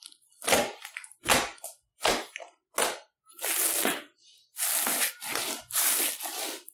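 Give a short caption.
Thick pink clay-mixed slime squished, pressed and folded by hands: an irregular run of short sharp pops and squelches, with a few longer, denser stretches and brief quiet gaps between.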